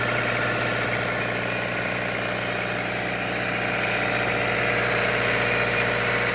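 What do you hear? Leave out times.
Engine of a trailer-mounted generator set running steadily at a constant speed, a continuous hum that holds one pitch.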